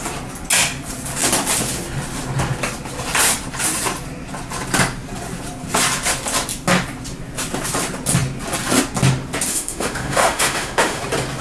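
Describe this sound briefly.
Hockey card hobby box being opened and its foil packs taken out and set down on a glass counter. The cardboard and foil wrappers rustle and crinkle.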